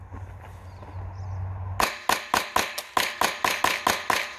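Ruger Mark IV .22 LR pistol firing a rapid string of about eleven shots, roughly four a second, starting about two seconds in. The shots come without a break: the pistol is cycling each round of copper-plated ammunition.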